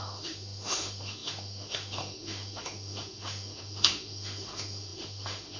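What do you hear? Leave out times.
Close-up chewing of a mouthful of rice eaten by hand.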